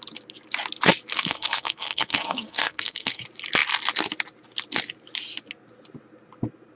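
Foil wrapper of a trading-card pack being torn open and crinkled by hand: a dense run of crackling tears and rustles for about six seconds, then a few faint ticks.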